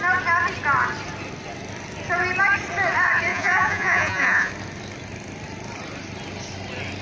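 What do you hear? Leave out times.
Indistinct voices in several short bursts, with no words that can be made out.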